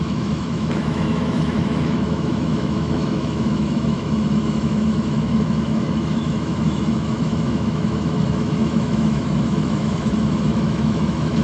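Combine harvester's engine running steadily as it cuts rice, a continuous drone.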